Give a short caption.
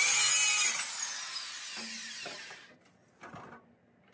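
Handheld circular saw starting with a sudden loud burst and cutting briefly through a wooden board.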